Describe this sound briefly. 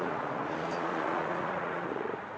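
Sports car engines and road traffic.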